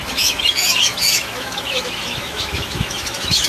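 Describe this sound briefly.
Aviary of zebra finches and budgerigars chirping continuously, many short overlapping high calls.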